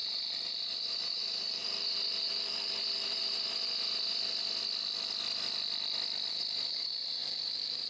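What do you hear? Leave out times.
Central Machinery 44991 (X2-type) mini mill running on a belt-drive conversion at about 755 rpm while cutting aluminium. It makes a steady high-pitched whine with a fainter even hum beneath it.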